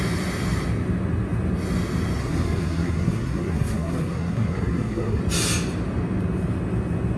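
EF65 electric locomotive standing at the platform with a steady low hum. A hiss sounds at the start, and a short, sharp hiss comes a little past the middle.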